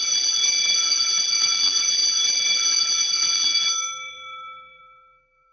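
Electric bell ringing continuously for about four seconds, then stopping, with its gong ringing out and fading over the next second.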